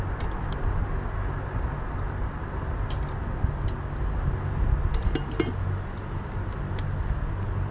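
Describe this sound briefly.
Steady low rumble and hiss of wind on the microphone outdoors.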